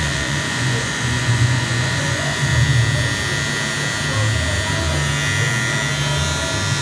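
Electric hair clipper running steadily while cutting short hair, its hum wavering in strength as the blades move through the hair.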